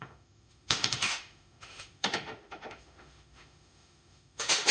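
Three short bursts of rapid metallic clicking and clattering, about 0.5, 2 and 4.5 seconds in, from hand tools and parts being handled while working on a side-by-side's front suspension.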